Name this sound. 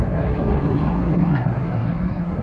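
vehicle engine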